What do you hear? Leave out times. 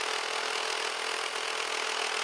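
Hilti SR 4-22 cordless 22-volt single-handed reciprocating saw with a 9-inch blade, cutting steadily through a wooden beam: an even, unbroken mechanical buzz of the blade stroking through the wood.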